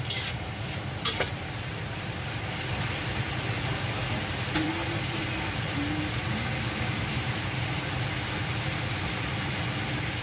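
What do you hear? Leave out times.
Shrimp and tomato pieces sizzling in a hot pan while a slotted spatula stirs and scrapes them against the pan.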